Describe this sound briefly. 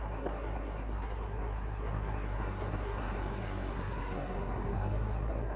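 Case 75XT skid steer's diesel engine running steadily as the loader drives and turns on gravel.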